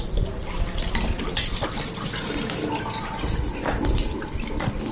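Water running from a bathroom tap into a washbasin, with scattered splashes.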